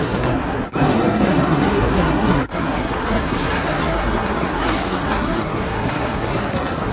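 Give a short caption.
Diesel trains moving through a station: engines running and wheels rolling over the rails, in several short takes.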